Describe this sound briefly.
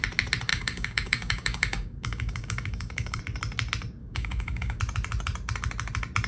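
Fast typing on a Kohaku R2 custom mechanical keyboard with Cherry Nixie switches, an aluminium leaf-spring plate and GMK Nord keycaps: quick runs of key clicks broken by short pauses.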